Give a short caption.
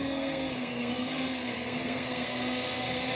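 Battery-powered electric ducted fan of a radio-controlled F-16 model jet running at taxi power.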